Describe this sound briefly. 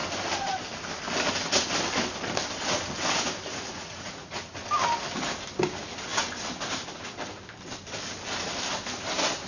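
Greater Swiss Mountain Dog puppies, six weeks old, whimpering and yipping a few times, briefly. Their paws and bodies keep newspaper and a plastic tarp rustling and crinkling throughout.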